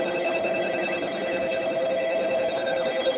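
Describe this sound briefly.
Railway station departure bell: an electric bell ringing continuously on one steady pitch, the signal that a train's doors are about to close.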